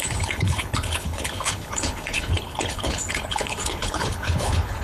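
Dog noises from a French bulldog playing at a bite sleeve, with scattered knocks and scuffs.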